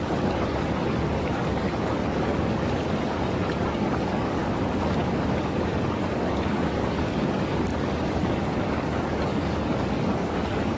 Soundscapes > Nature
Ambiance Hot Spring Furnas Caldeiras Loop Stereo 03
Hot Spring - Close/Medium Recording - Loop Recorded at Furnas (Caldeiras), São Miguel. Gear: Sony PCM D100.
ambience, azores, boiling, bubbling, bubblingwater, caldeiras, environmental, fieldrecording, furnas, geothermal, hissing, hotspring, hotsteam, loop, natural, nature, outdoor, portugal, relaxation, saomiguel, soundscape, steam, stereo, thermal, vapor, water